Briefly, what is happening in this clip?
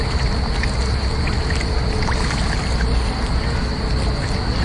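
Steady low rumble with faint, scattered small splashes and gulps from koi crowding and feeding at the pond surface.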